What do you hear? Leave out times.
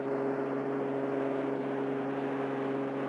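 Four Winds 195 Freedom boat's engine running steadily under way at speed, a constant drone, with a steady rush of wind and water.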